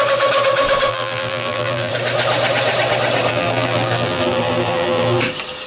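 A single-point hole cutter, a ground-down broken center drill in a boring head, spins through thin sheet steel with heavy chatter: a loud, fast, rhythmic rattling screech over the machine's steady motor hum. The chatter is a sign of the cutter cutting a wider groove than needed, which the maker thinks a slimmer tool post would reduce. The cutting and the hum stop about five seconds in, followed by a single click.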